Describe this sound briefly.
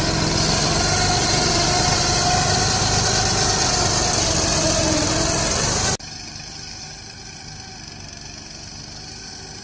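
Small petrol engines of a farm quad bike and its rotary slasher running while cutting weeds, a loud steady drone whose pitch wavers slightly as the load changes.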